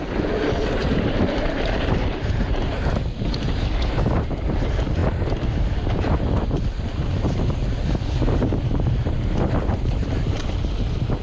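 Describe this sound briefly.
Wind rushing over the camera microphone of a mountain bike on a trail ride, over a steady low rumble from the tyres and frequent knocks and rattles from the bike on rough ground.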